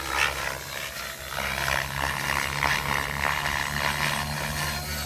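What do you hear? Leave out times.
Specter 700 electric RC helicopter flying 3D, its main rotor beating steadily at a governed 2200 rpm headspeed, with the motor and tail rotor whine rising and falling as it manoeuvres.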